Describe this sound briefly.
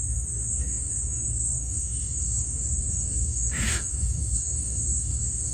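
Outdoor evening ambience: a steady high-pitched insect chorus trilling without a break.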